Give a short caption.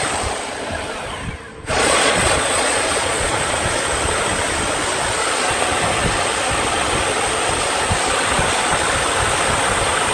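Chainsaw cutting into a cedar log, running steadily with a high whine over a loud hiss of cutting.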